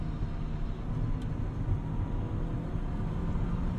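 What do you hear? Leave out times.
Lotus Elise's four-cylinder engine pulling on the open road, heard from inside the cabin over steady road and wind rumble.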